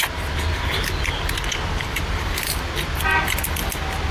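Eating boiled lobster close to the microphone: chewing, with a few sharp clicks and cracks as the shell is pulled apart, over a steady low rumble.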